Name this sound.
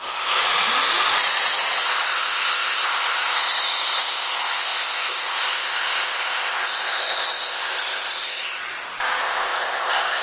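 joiner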